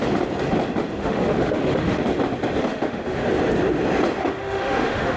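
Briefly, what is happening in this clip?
Pullman Standard R46 subway train running past.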